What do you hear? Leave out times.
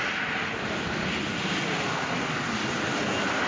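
F-35B's jet engine and lift fan running as the jet hovers for a vertical landing.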